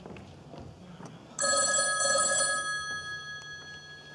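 A telephone ringing: one ring starts suddenly about one and a half seconds in and fades away, and the next ring begins right at the end.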